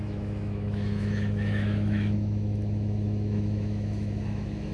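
Small lawn mower engine running steadily at a constant speed, a low even hum.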